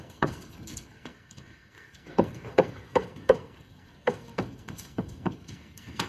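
Metallic knocks of a hammer striking steel reinforcing bars, in quick runs of about three blows a second, each with a brief ring.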